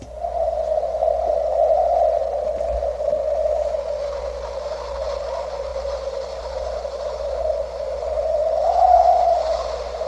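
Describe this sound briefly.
A faint, sustained single tone that wavers slightly and swells several times, a drone laid under the video as background sound.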